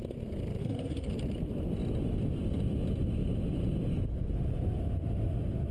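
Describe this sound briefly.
Paramotor engine and propeller running steadily in flight, mixed with wind buffeting the microphone.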